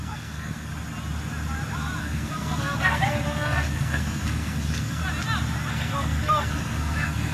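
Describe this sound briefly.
Players' voices calling across an outdoor football pitch over a steady low rumble.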